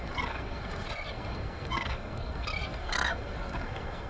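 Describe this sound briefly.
A large mixed flock of royal terns, black skimmers and gulls calling.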